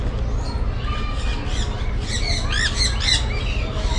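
A flock of sun conures squawking, a jumble of shrill, rapid calls that thickens about halfway through, over a steady low hum.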